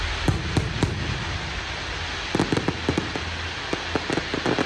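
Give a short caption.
Aerial firework shells bursting overhead: a string of sharp bangs, some in quick pairs, over a continuous crackling hiss.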